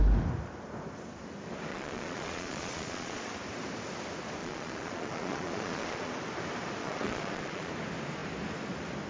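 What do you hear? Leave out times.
Sea surf washing on a shore.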